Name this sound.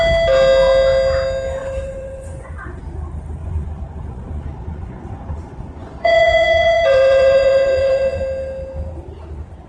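bus bell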